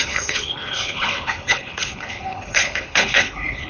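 Stirring stick scraping and tapping faintly against a small plastic cup of water as it is stirred, with a few sharper clicks near the end.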